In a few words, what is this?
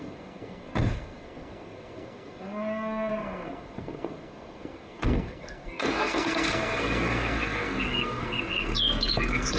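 car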